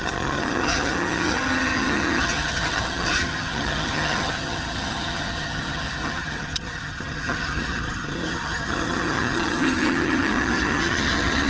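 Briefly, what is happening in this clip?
Motocross motorcycle engine revving hard and easing off over and over as it is ridden around the track.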